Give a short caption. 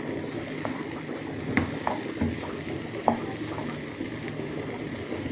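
Wooden spoon stirring chunks of sweet potato and vegetables in a nonstick frying pan, knocking against the pan at irregular intervals.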